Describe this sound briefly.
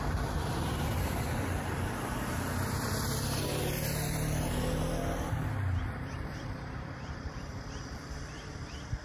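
Road traffic crossing the railroad tracks: cars and a motorcycle driving past one after another.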